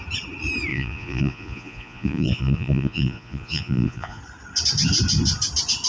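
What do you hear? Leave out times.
Birds calling with short high chirps and a falling note.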